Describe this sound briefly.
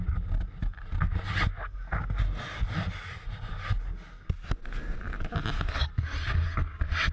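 Steady low drone of the fishing boat's engine with water rushing by, and scattered sharp clicks throughout.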